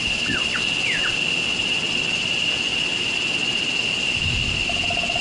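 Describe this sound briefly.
Steady high-pitched drone of forest insects.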